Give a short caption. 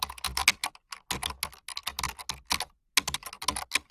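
Fast typing on a computer keyboard.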